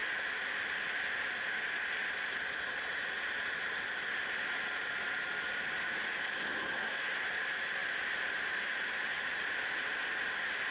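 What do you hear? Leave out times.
Steady wind rush and road noise on a helmet-mounted action camera's microphone while a motorcycle rides at speed, with the bike's engine underneath.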